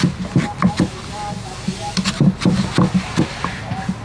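Cleaver slicing through a firm green mango and knocking on a wooden chopping board: a string of sharp, irregular knocks, with a short pause partway through.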